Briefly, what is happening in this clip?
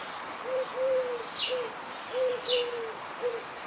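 Birds chirping with short high notes throughout.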